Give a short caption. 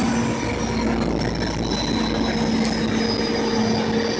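Jet airliner's engines and rushing airflow heard from inside the cabin during the final descent to landing. The noise is steady, with a low hum and a faint high whine that drifts slightly in pitch.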